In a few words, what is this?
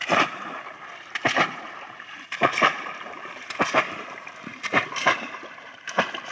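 fish trap splash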